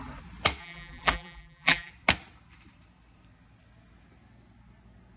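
Steel cleaver chopping garlic cloves on a thick round wooden chopping board: four sharp strikes about half a second apart, ending about two seconds in.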